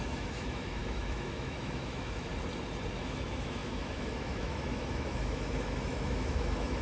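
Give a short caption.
LNER express passenger train running slowly along a platform.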